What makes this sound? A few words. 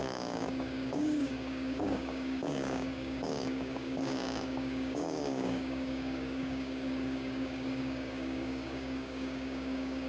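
mouth noises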